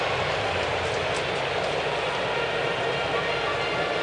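Steady crowd noise of a baseball stadium, an even background hum with no single sound standing out.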